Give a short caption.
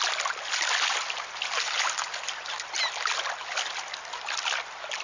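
Waves splashing and washing, with many short sharp splashes. Seagulls call now and then over it.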